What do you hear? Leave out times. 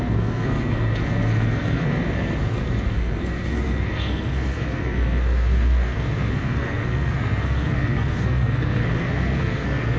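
Steady low rumbling background noise with a faint hiss, with a few faint clicks.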